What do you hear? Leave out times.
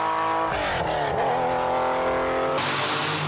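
Classic Porsche 911 rally cars' air-cooled flat-six engines, loud and hard on the throttle, several passes one after another.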